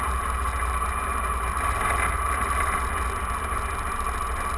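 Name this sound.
motorcycle engine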